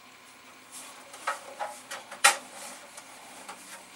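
A few short clicks and light knocks from handling an Amiga 2000 motherboard, the loudest about two and a half seconds in.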